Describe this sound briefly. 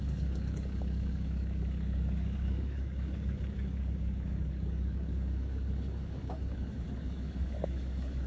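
Off-road 4x4's engine running steadily at low revs on a slow crawl over a rough gravel track, heard from inside the vehicle as a low continuous hum, with a few light knocks.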